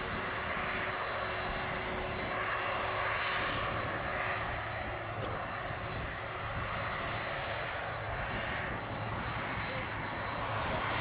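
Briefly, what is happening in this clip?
Boeing 767's twin turbofan engines running as the jet taxis past: a loud, steady jet rumble and hiss with a thin high whine.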